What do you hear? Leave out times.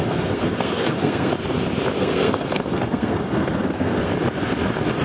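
Steady wind rush on the microphone mixed with the road and engine noise of a moving vehicle, loud and unbroken throughout.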